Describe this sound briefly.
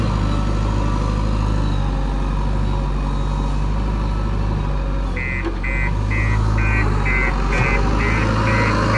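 A JCB 3DX backhoe loader's diesel engine running steadily throughout.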